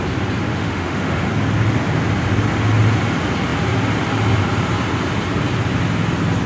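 Steady background hiss, like fan or room noise, with a faint low hum that swells a little in the middle.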